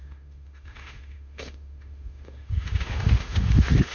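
A faint low hum, then from about three seconds in, rustling and bumping of grapevine leaves and twigs handled close to the microphone, ending in a sharp click.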